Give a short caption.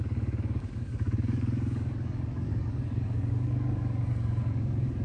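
Quad bike engine running steadily while riding.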